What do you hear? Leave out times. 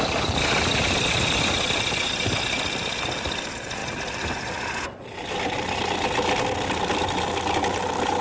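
A half-inch bowl gouge cutting into a spinning green birch log on a wood lathe, a loud, rough, steady shearing of shavings being peeled off while the blank is shaped.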